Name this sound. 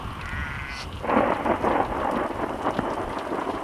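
thunder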